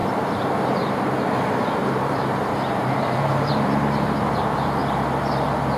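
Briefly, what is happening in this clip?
Outdoor ambience.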